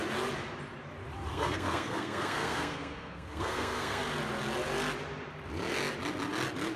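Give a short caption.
Grave Digger monster truck's supercharged V8 engine revving hard.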